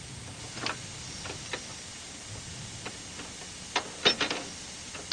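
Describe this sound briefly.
Muskrat trap and its chain being handled against the boat.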